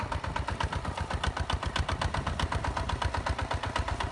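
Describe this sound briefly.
Single-cylinder diesel engine of a Hinota HG Gold 155 DI two-wheel walking tractor running steadily under load as it pulls a disc plough through dry soil, with a fast, even firing beat.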